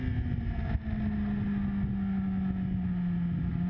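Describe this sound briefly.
Sport motorcycle engine at speed on track, heard through heavy wind rush on the onboard microphone.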